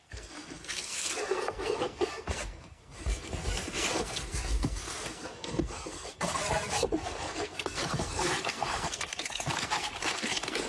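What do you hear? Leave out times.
Paper and cardboard handling: tissue paper rustling and crinkling under the hands, and a corrugated cardboard mailer box scraping and being rubbed, in a dense run of small crackles and scratches.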